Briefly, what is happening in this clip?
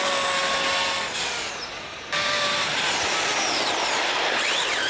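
Robitronic Mantis RC truggy with a Neu 1515/2Y brushless motor on 12 cells, making repeated high-speed passes on tarmac. The high-pitched whine of the motor and drivetrain rises and falls with the throttle and swells louder as the truck comes past.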